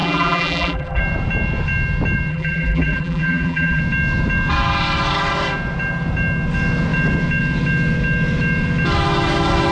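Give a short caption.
Horn of an approaching CN freight locomotive sounding the grade-crossing signal: long, long, short.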